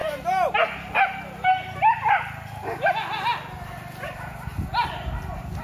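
Hunting dogs barking and yelping in quick, overlapping barks, thickest in the first two seconds or so and sparser after that.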